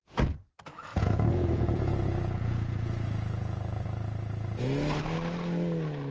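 MINI John Cooper Works GP's turbocharged 2.0-litre four-cylinder engine starting about a second in, after a brief whoosh, and idling steadily. About two seconds before the end it is revved once, its pitch rising, holding and falling back.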